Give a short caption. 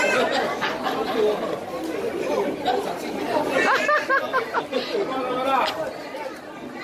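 Overlapping chatter of spectators in a large echoing hall.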